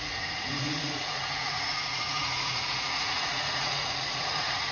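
Belt grinder running with a steady high whine as a hardened steel knife blade is ground against the abrasive belt, reprofiling the edge, which is left too thick by the repair.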